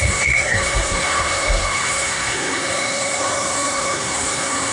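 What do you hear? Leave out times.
Small red corded Dirt Devil vacuum switched on.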